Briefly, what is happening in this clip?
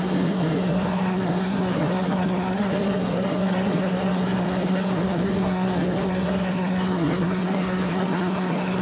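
De Havilland Canada DHC-2 Beaver floatplane's engine and propeller droning steadily in level flight, heard loud from inside the cabin. A strong low hum holds one unchanging pitch throughout.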